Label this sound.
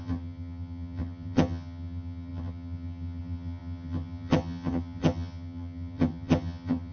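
dent repair tapping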